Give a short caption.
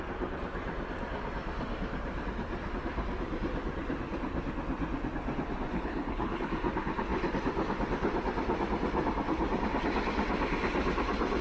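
Steam locomotive hauling a passenger train, working steadily with a rapid chuffing exhaust. It grows steadily louder as it approaches.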